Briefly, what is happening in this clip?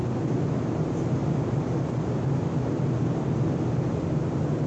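Steady, loud low drone of shipboard machinery on an enclosed cattle deck of a livestock carrier, a deep hum with a few constant tones that does not change.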